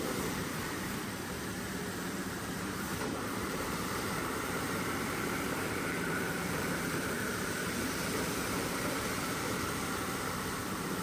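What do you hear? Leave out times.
A motorized rug-cleaning machine running steadily, a continuous mechanical hum with a noisy wash over it.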